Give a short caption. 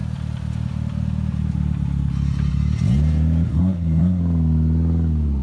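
Car engines at full throttle in a street race, revving up through several gear changes.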